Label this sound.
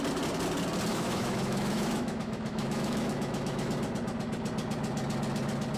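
diesel engine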